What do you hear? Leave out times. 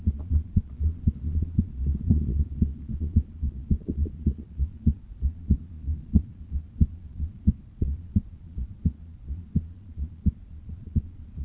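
A person's heartbeat picked up through the chest.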